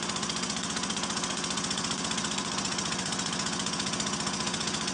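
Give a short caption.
Engine of a wooden outrigger boat running steadily at a constant speed while under way.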